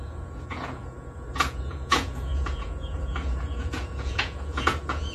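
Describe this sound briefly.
Scattered clicks and knocks of hands handling the opened flat-screen TV's plastic housing, metal frame, boards and cables, over a low rumble.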